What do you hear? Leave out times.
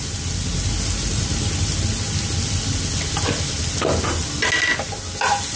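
Carrot sticks sizzling as they fry in a non-stick frying pan, stirred with a wooden spatula that scrapes and knocks against the pan now and then.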